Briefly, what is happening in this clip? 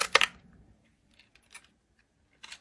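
A plastic circle craft punch cutting paper labels.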